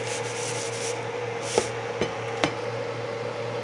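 Dry raw rice rustling and scraping as a hand runs through it in a plastic bowl, with three sharp clicks around the middle. A steady low hum runs underneath.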